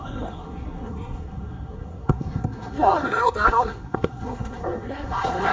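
Football players shouting and calling to each other across the pitch, picked up by a camera in the goal, with a few sharp knocks in between. The calls come mostly in the middle and again near the end.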